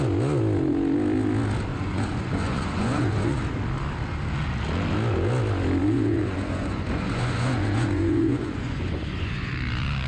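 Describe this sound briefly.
Several motocross dirt bikes racing, their engines revving up and falling back over and over, overlapping one another.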